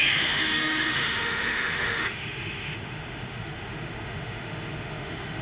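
A pause in the talk filled with steady hiss from the call or recording line, which drops to a fainter, even background noise about two seconds in.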